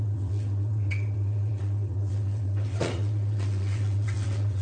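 A steady low electrical hum, with a faint sizzle of egg-battered bread rounds frying in a small saucepan of oil. One sharp click about two and a half seconds in.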